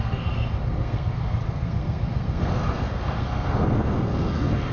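Motorcycle engine running as the bike rides along at low speed, with wind rumbling on the rider's microphone.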